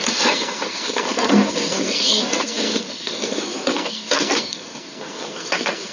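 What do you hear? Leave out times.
Cardboard laptop box being handled and opened by hand.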